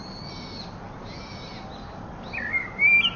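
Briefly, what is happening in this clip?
Eurasian blackbird singing.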